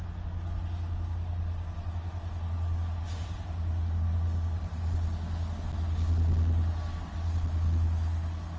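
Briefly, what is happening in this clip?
Norfolk Southern freight train passing close by.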